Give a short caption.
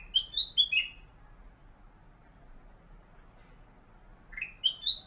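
Black-crested bulbul (kutilang emas, Pycnonotus melanicterus) singing.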